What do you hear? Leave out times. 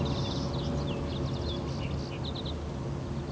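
Steady hum of a large quadcopter's motors and 14-inch propellers, slowly fading as the craft flies away, with small birds chirping repeatedly.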